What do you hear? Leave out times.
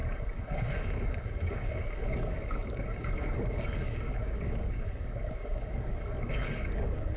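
Underwater ambience picked up by a camera submerged in open sea: a steady low, muffled rumble of water against the housing.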